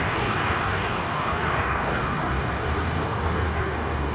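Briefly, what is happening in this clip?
Steady rumble and hiss of a jet airliner on final approach, still distant and slowly drawing closer.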